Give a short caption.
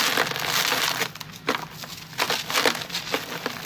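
Dry sand-cement blocks crushed by hand in a plastic tub: irregular, sharp crunches as the blocks crack and crumble, with gritty crumbs and powder falling between them.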